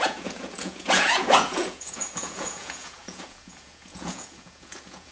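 A suitcase being handled and packed: a series of knocks and rustling, with a louder rough noise about a second in.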